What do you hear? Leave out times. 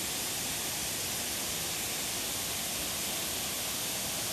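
Whitewater of a rocky mountain creek rushing over rapids at the top of a 47-foot waterfall.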